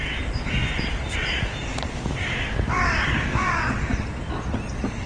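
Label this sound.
crow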